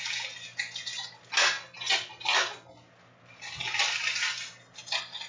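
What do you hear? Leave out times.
Topps Chrome trading-card pack wrappers crinkling and tearing open in repeated bursts with sharp crackles, as the cards are slid out of the packs.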